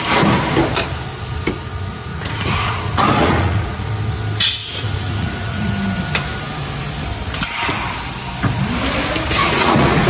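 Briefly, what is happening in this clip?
Thermoforming machine running through its cycle.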